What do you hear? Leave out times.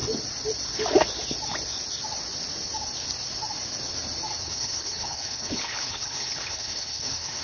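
Steady, high-pitched insect chorus, with a few scattered water splashes and sloshes from someone wading through a shallow, muddy flooded field.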